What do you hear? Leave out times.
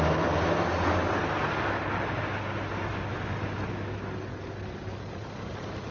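A car driving along a street: engine and tyre noise swell as it approaches and fade.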